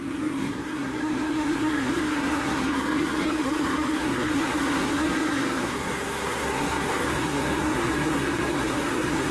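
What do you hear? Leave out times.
Yanmar 3TNV84T three-cylinder turbo diesel on a John Deere 7500 E-Cut mower running.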